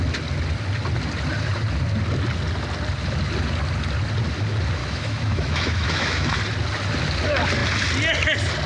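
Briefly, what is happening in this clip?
Boat engine idling steadily under a constant wash of sea and wind noise, with water splashing against the hull as a small black marlin thrashes alongside.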